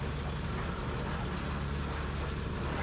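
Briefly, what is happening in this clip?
Volvo 235EL excavator's diesel engine running steadily while the machine works, a low drone that shifts in pitch and strength a few times, with a few faint clicks.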